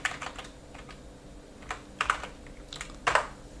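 Computer keyboard typing: a quick run of keystrokes at the start, then a few separate clicks, the loudest about three seconds in.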